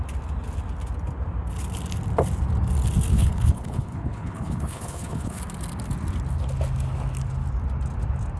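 Food-prep handling sounds: a knife cutting and scraping on a wooden cutting board and aluminium foil crinkling, over a low, uneven rumble of wind on the microphone. A short falling squeak about two and a half seconds in.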